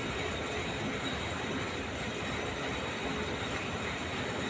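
Steady, dense clatter and hum of running textile warp-knitting machinery, with a faint constant tone.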